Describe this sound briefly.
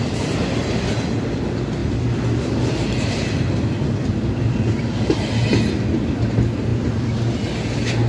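Norfolk Southern intermodal freight train's double-stack container cars rolling past close by: a steady rumble of steel wheels on rail with repeated knocks and clicks throughout.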